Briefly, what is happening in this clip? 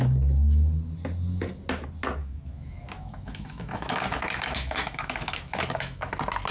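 Small plastic toy furniture pieces clicking and knocking as they are handled and set down on cardboard.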